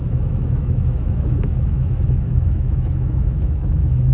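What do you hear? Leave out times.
Car driving, heard from inside the cabin: a steady low rumble of engine and road noise.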